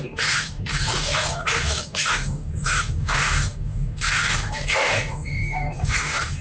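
Fresh wet concrete being spread and patted down by hand: a run of short, irregular wet slaps and scrapes, roughly two a second.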